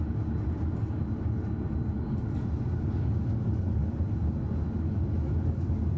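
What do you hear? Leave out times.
A city tram running along the track, heard from on board: a steady, loud low rumble of wheels and running gear.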